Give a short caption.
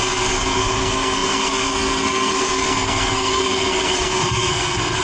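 Dive boat's engine running steadily at speed, a level drone, over the rush of its churning wake and the low gusty rumble of wind on the microphone.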